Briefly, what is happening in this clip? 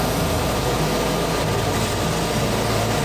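AugerVac fan/auger grain vacuum running steadily: a dense rushing noise of air and shelled corn drawn through the flexible hose, over a low machine drone.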